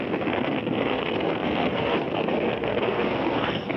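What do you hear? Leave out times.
Steady wind and road noise on a GoPro mounted outside a moving Toyota GT86, with no clear engine note.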